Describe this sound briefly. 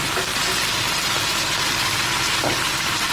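Chicken drumsticks and minced garlic sizzling steadily in oil in a nonstick pan, with a few sharp clicks of a spatula against the pan.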